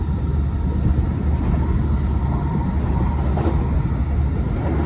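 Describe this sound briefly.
Hankyu 2300 series electric train heard from inside the passenger cabin while running at speed: a steady low rumble of wheels on rail with running noise.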